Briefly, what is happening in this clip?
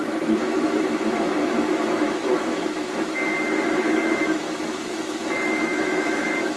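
Weather alert radios tuned to a National Weather Service broadcast.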